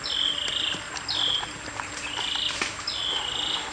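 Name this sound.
animal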